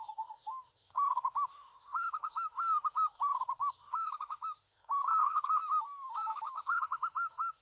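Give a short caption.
Several zebra doves (perkutut) cooing in rapid, stuttering rolled phrases that overlap and follow one another almost without pause.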